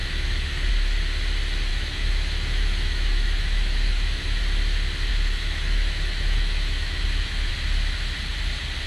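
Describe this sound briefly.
Kitfox light airplane's engine and propeller running steadily, with a constant rushing hiss of wind over it.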